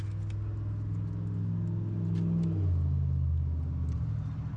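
An engine running steadily with a low hum that drops in pitch about two and a half seconds in, and a few light clicks as ignition coil connectors are unplugged.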